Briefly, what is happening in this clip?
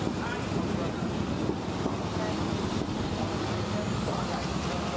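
Steady city street traffic noise with a low engine hum from a vehicle running nearby, and people talking faintly in the crowd.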